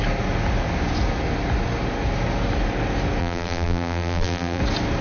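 Steady low background hum, with faint soft rustles and light clicks as material is added into a container sitting on a lab balance.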